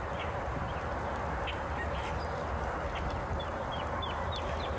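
Steady hiss of rain with a low rumble beneath it, over a scatter of short, high, downward-sliding bird chirps that come in a quick run in the last second and a half.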